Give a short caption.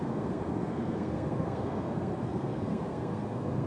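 Steady, loud, low rumbling roar of a tornado's wind, with a faint hum under it.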